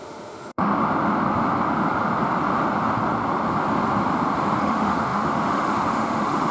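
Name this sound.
train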